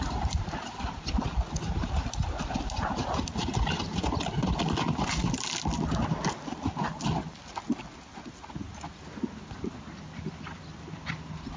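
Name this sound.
horse hooves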